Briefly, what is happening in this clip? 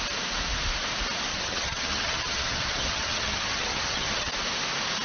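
Steady rushing hiss of falling water.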